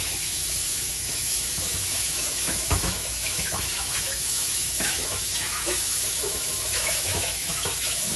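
Steady hiss in a kitchen, with scattered clinks and knocks of dishes and utensils being handled, the loudest knock about two and a half seconds in; the hiss cuts off suddenly near the end.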